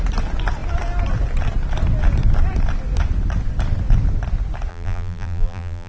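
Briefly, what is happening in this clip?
Voices calling out during a football match.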